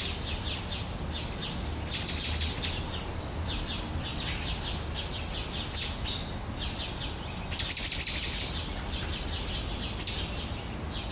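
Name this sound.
bird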